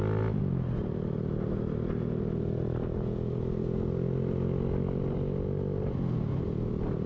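Kawasaki Z125 Pro's 125cc single-cylinder engine accelerating under riding load, its pitch climbing steadily. The pitch drops suddenly about half a second in and again about six seconds in as the bike shifts up a gear, then climbs again.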